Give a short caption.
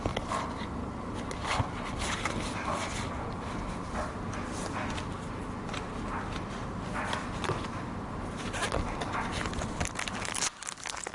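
Pokémon trading cards being handled and flipped through: scattered sharp clicks and card slaps.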